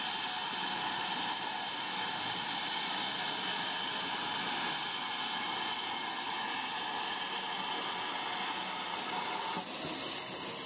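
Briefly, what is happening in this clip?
Steam locomotive running into a station and passing close beneath.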